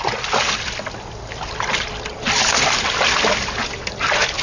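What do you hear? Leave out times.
Dog wading and pawing in a shallow plastic kiddie pool, the water splashing and sloshing unevenly.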